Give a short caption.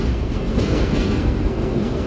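New York City subway express train.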